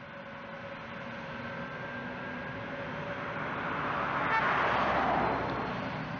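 Airbus A320neo's Pratt & Whitney PW1100G geared turbofans running as the jet passes close by on the runway: a jet rush with a steady whine swells to its loudest a little past halfway, then eases slightly.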